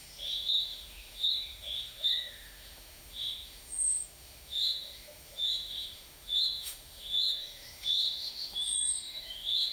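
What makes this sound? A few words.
chaffinch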